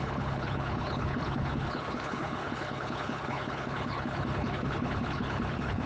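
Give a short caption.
Kubota DC70 rice combine harvester's diesel engine running with its threshing gear turning while the machine stands still, a fast, even pulsing over a steady hum.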